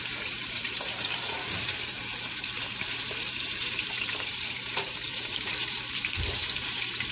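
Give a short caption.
Pre-boiled lamb chunks sizzling in hot oil in a non-stick pot as they brown, a steady high hiss with scattered small crackles. A plastic spatula stirs and turns the meat.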